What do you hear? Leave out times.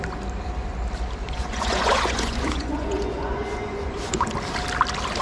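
River water running and splashing around a wading angler's legs.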